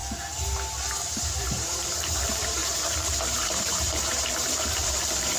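Mango-dough luchi deep-frying in hot refined oil in an aluminium kadai: a steady sizzle with scattered crackling pops, starting as the dough goes in and growing a little louder.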